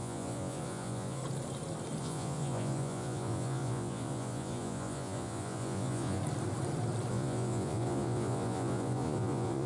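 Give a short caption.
Whole parrotfish deep-frying in a wok of hot oil: steady sizzling and bubbling with a dense crackle of tiny pops.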